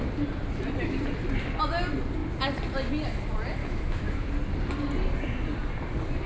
Arrival voice inside in front of the station, Walking inside the station, Binaural recordings, Zoom H6+ Soundman OKM II
1 December 2013, 21:46